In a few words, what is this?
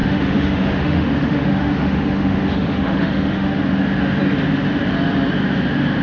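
metro train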